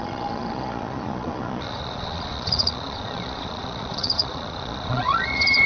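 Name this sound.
elk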